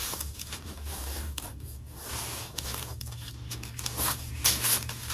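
Bagged and boarded comic books being flipped through in a cardboard short box: the plastic sleeves and boards rustle, crinkle and scrape against each other in quick, irregular strokes as each book is pulled up.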